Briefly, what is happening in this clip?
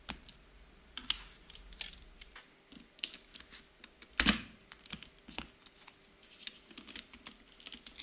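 Plastic Lego Technic parts being handled and fitted together by hand: irregular light clicks and clatter.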